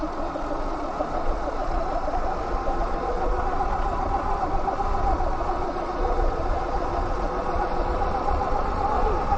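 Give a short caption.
Electric bike motor whining under way.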